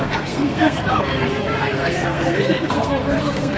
neoscenes: Farmers Market crepe stand